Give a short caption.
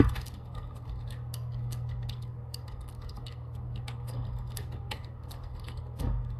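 Computer keyboard keys being tapped in an irregular run of clicks.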